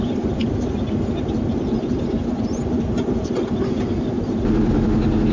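Steady low hum with a few faint ticks and light scraping: small handling sounds as a tiny crisp waffle is rolled into a cone by hand and a miniature waffle iron plate is lifted. The hum steps up abruptly about three-quarters of the way through.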